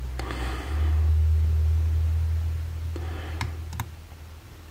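A hook pick working the pin tumblers of a lock cylinder held under tension: a few faint, sharp clicks in the second half, the clearest near the end. A low rumble starting about half a second in and lasting about two seconds is the loudest sound.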